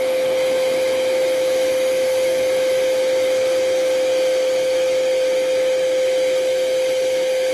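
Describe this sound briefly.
AGARO Ace 1600-watt wet and dry vacuum cleaner switched on.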